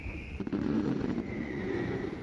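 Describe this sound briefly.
Fireworks display: aerial shells bursting with scattered sharp cracks.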